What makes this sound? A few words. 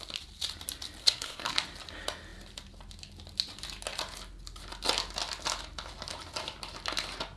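wax pack wrapper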